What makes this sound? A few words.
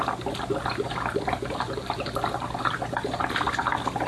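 bubbling liquid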